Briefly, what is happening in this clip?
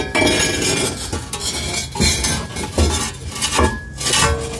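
Steel exhaust tailpipe knocking and scraping against the underside of a Jeep ZJ Grand Cherokee as it is worked up over the rear axle by hand.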